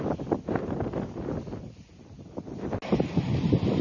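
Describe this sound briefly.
Wind buffeting the microphone, a rough rushing noise that swells and drops, with a few abrupt changes where the footage cuts.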